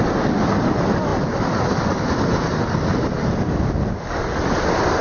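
Small sea waves breaking and washing up a sandy beach, with strong wind buffeting the microphone; the noise dips briefly about three and a half seconds in.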